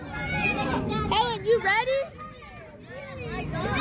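A crowd of children's high voices shouting and calling out over one another, with a brief lull a little after the midpoint.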